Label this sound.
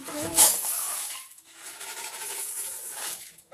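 rooster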